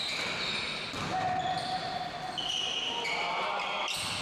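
Basketball play in a gym hall: the ball bouncing on the floor amid many short high squeaks from sneakers sliding on the court, with players' voices, all echoing in the hall.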